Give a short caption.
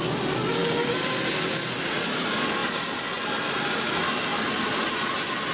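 Lobster boat's engine running steadily.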